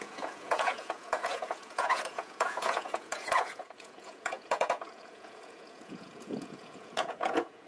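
A metal spoon stirring and scraping a thick chicken curry in a metal pot, in a run of clattering strokes. Near the end a glass pot lid is set down on the pot with a short clatter.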